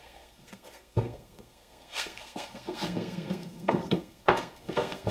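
A string of irregular knocks and clunks as a plastic tank fitting on a router's spin-weld mandrel is set and shifted in a cut hole in a polyethylene holding tank, with the router not yet running.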